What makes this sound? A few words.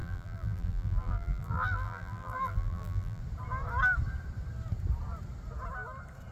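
geese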